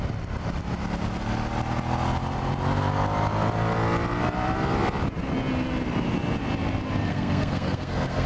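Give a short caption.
Suzuki SV650S's 645 cc V-twin engine rising and falling in pitch as the throttle opens and closes through corners and gear changes.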